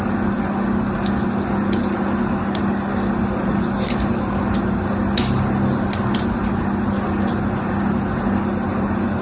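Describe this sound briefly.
Steady low hum and hiss of a heavily amplified close-up recording, with sparse short ticks of a pointed craft knife blade cutting and scraping into a bar of soap.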